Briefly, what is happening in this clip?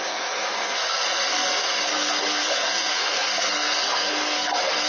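Hoover front-loading washing machine on its rinse.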